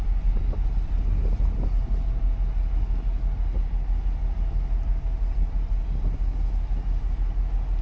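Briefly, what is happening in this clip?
Steady low rumble of a ship's engine on the water, mixed with uneven wind buffeting on the microphone and a faint steady hum above it.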